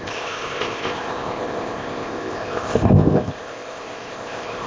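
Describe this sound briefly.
Butler tyre changer running with a steady motor hum at several fixed pitches while a tyre is worked onto an alloy wheel. Several sharp knocks and snaps come from the tyre bead and tools against the rim.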